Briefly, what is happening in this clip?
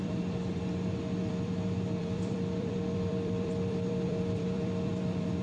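Inside the cabin of an Embraer E-175, its GE CF34 turbofan engines idling with the air-conditioning running: a steady drone with several held tones.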